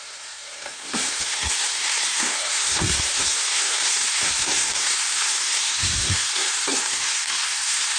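Grated carrot, onion and green pepper sizzling in oil in a frying pan while a wooden spatula stirs them, with a few dull knocks of the spatula against the pan. The sizzle starts about a second in and then runs steadily.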